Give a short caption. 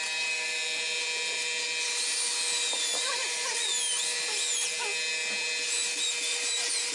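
A machine motor runs with a steady whine.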